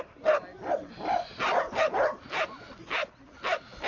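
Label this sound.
dog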